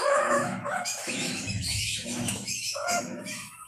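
Short, irregular cries from pet animals.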